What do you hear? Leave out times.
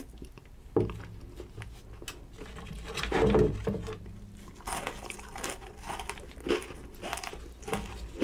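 Close-miked eating: repeated bites and crunching chews of chocolate Pocky biscuit sticks.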